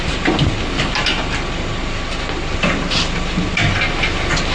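Scattered light metallic clicks and taps from a stainless steel folding table being handled and set up, its legs and hinges knocking into place, with one sharper click near the end.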